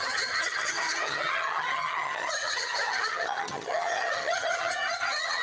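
A crowd of women laughing loudly together, many voices overlapping.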